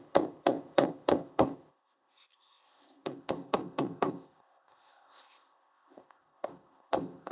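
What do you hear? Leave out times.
Hammer tapping the dust cap onto the wheel hub.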